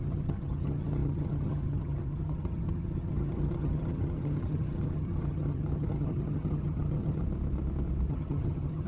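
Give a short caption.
ATV engine running at low speed as the quad crawls over a rocky, washed-out trail, its steady low drone rising and falling slightly with the throttle.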